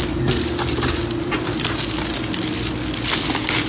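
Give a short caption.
Clear plastic shrink-wrap being pulled and peeled off a cardboard laptop box, crinkling in bursts.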